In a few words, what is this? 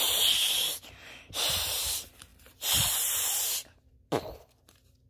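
hiss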